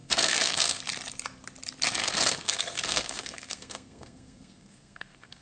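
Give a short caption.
Hands handling an NVMe SSD enclosure.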